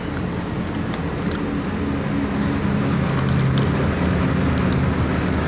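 A steady low rumble that swells about halfway through, with a few faint small ticks over it from cats eating out of plastic bowls.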